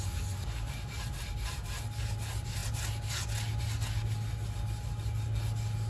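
Cloth rag rubbed back and forth over a walnut board, wiping on a finish coat, in quick repeated strokes over a steady low hum.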